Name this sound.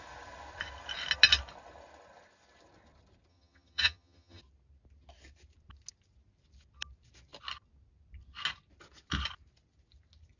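metal parts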